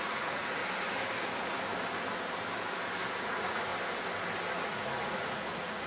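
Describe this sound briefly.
Subway train running on the nearby line.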